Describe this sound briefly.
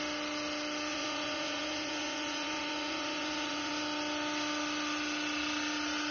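Hydraulic power unit of a small vertical baler, its electric motor and pump running with a steady whine.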